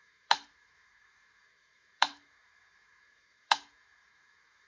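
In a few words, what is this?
metronome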